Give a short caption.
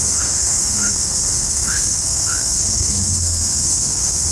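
Steady, unbroken high-pitched insect chorus of crickets.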